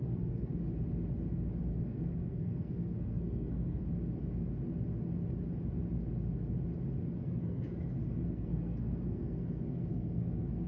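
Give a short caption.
Steady cabin noise of an Airbus A330-200 in flight, heard from a window seat beside the wing: the drone of its General Electric CF6 turbofans blended with the rush of air past the fuselage, with a steady low hum underneath.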